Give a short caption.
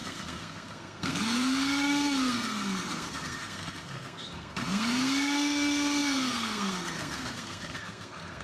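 Electric mixer grinder (mixie) pulsed in short bursts while whipping egg white and oil into mayonnaise in its small jar.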